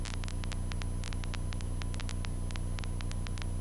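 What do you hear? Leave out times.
Steady low hum with constant fine crackling static, as heard on the intercom audio feed of a Cessna 152 in flight, the cockpit noise muted by the headset's microphone.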